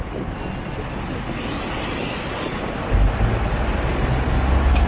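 Road traffic noise heard from a moving electric motorcycle in city streets. A heavy low rumble comes in about three seconds in, over faint high ticks repeating about three times a second.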